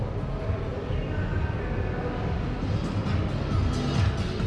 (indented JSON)
{
  "title": "Pau. Tour de France 'caravan'",
  "date": "2011-07-15 11:44:00",
  "description": "Le Tour 'caravan'. An advertising and promotional vehicle cavalcade that precedes the racing cyclists approximately one hour before the actual race itself passes by. Sound bouncing around in between the buildings from the next street, 300m away",
  "latitude": "43.31",
  "longitude": "-0.38",
  "altitude": "211",
  "timezone": "Europe/Paris"
}